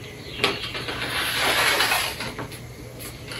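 A page of a hardcover picture book being turned: a light tap, then a soft papery swish lasting about a second.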